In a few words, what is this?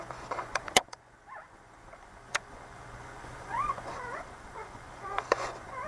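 puppy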